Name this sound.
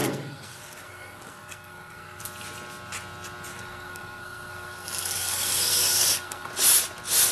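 aerosol spray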